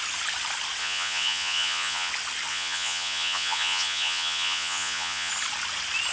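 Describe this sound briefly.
Steady running water.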